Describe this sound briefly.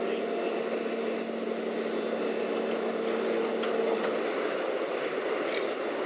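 Rear-loader garbage truck's engine running steadily with a constant hum, with a few brief knocks of debris now and then.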